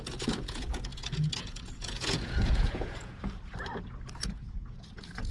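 Bass boat on the water: a steady low rumble with scattered clicks and knocks of gear and movement on deck, one sharp click near the end.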